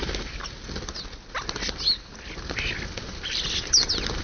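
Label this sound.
hedgehog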